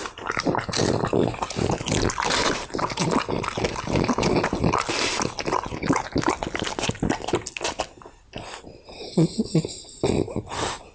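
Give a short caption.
French bulldog chewing and licking food from a bowl up close: a dense run of rapid mouth clicks and crunching, with a couple of short pauses.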